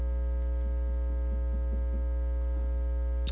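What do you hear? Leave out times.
Steady electrical mains hum with a stack of even overtones.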